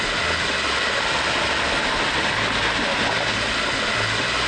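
Butter sizzling in a hot skillet as burger buns toast cut-side down, a steady hiss.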